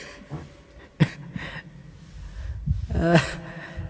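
People laughing in short bursts: breathy, gasping laughs, with a longer voiced laugh about three seconds in.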